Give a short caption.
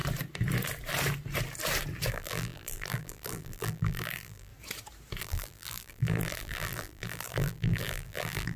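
Clear glitter slime, slightly sticky and melted, being squeezed, stretched and pressed by hand, giving rapid sticky crackling clicks and pops.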